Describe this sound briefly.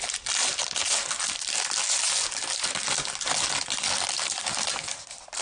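A 2019 Panini Unparalleled trading-card pack wrapper being torn open, crinkling and crackling.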